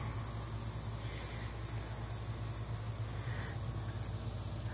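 A chorus of insects giving a steady, high-pitched buzz, the summer background of the garden.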